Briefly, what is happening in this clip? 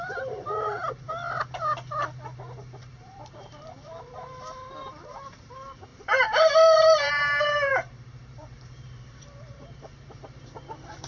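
Bantam roosters crowing in a backyard flock.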